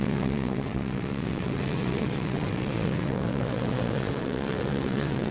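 Hurricane wind rushing through an open concrete parking garage, a loud steady rush with a low steady drone beneath it, with wind buffeting the microphone.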